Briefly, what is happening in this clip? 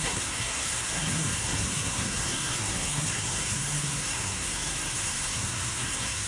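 Mercedes-Benz heavy truck's diesel engine running under way, heard from inside the cab.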